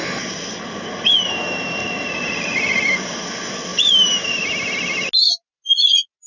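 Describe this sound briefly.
Black kite calling.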